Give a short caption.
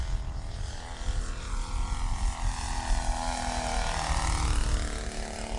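Propeller-driven RC scale model airplane of a Van's RV-4 flying a low pass.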